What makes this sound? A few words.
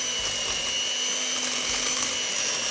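hand mixer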